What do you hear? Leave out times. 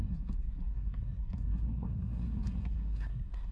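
Truck engine running steadily at low speed, heard from inside the cab, with scattered sharp clicks and knocks from the tyres rolling over a rocky dirt track.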